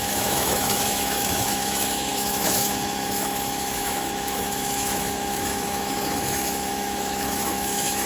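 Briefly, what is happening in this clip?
Electric pressure washer running steadily, its motor and pump giving a constant whine over a spray hiss, as it feeds a Tool Daily foam cannon fitted with its original 1.25 mm orifice spraying foam onto a car.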